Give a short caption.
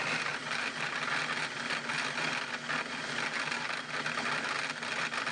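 Bench drill press running, with a small pilot bit boring a centring hole into a piece of bronze: a steady, loud mechanical buzz with fine rattling chatter throughout.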